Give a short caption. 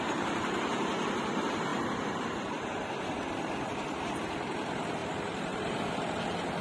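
Diesel tractor engine running steadily, with a low engine hum over a dense mechanical noise.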